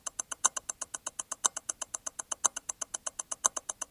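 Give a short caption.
Grand Seiko T0 Constant-force Tourbillon hand-wound movement ticking.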